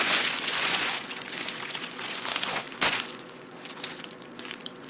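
Plastic bubble wrap crinkling and rustling as it is handled and pulled open from around a packaged box. Louder in the first couple of seconds and again for a moment about three seconds in, quieter near the end.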